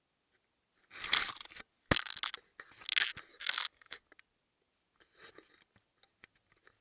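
Dry grass crunching and rustling against a camera as it is picked up by hand out of the grass, with a sharp knock a little over one and a half seconds in, then quieter scratching handling noise.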